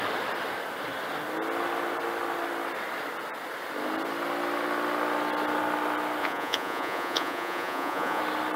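Yamaha TMAX 500 maxiscooter's parallel-twin engine running under way, its pitch rising about a second in and again about three and a half seconds in, then holding steady. Near the end a sudden, much louder rush of wind noise comes in.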